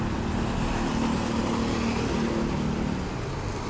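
Street traffic: a motor vehicle's engine running nearby over steady road noise, easing off after about three seconds.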